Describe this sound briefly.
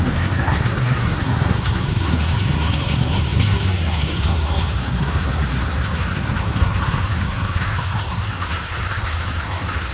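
Steady low rumble with rushing water as water is drained out of a catfish nursery pond to lower its level to 40 cm.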